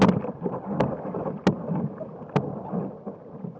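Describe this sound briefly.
Choppy sea water sloshing and splashing around a plastic sit-on-top kayak (a Jackson Cuda 14) as a man in a drysuit hauls himself aboard from the water.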